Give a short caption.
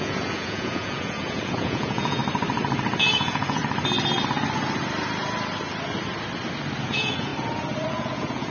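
Motorcycle engine running with wind rush and the noise of surrounding city traffic while riding, its pitch drifting up and down with speed.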